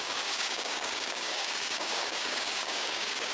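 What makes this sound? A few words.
fireworks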